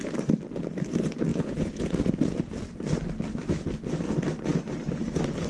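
Packing paper wrapped around an exhaust part being pulled off and handled: continuous rustling and crinkling made of many small crackles.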